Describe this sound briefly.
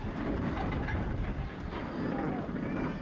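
Vekoma motorbike roller coaster train rumbling along its steel track, with wind rushing over the microphone, slowly getting quieter.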